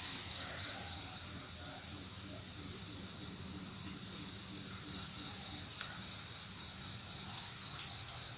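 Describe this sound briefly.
A cricket chirping.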